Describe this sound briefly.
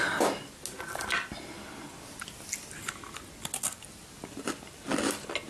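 Small crunchy cereal cookie with apple pieces being bitten and chewed, giving sharp crunches at irregular intervals.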